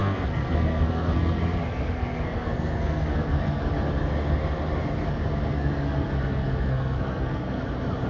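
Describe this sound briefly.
Benelli 502C's parallel-twin engine running under way, its pitch dropping and climbing in steps as the rider rolls the throttle and shifts gears.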